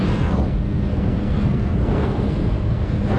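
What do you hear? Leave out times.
Racing speedboat's engine running steadily at speed, a constant low drone under heavy wind buffeting on the microphone.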